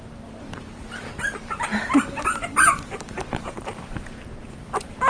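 English Bulldog puppies, about three weeks old, making short high-pitched cries: a few in the middle, then a louder cluster of wavering ones near the end.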